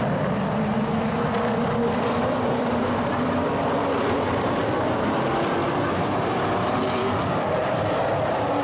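A pack of Late Model stock cars racing on a short oval, several V8 engines running hard at once in a loud, continuous din. Their pitches rise and fall as they brake and accelerate through the turns.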